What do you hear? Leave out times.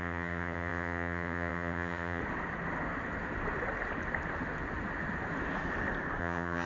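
Steady rushing of river water.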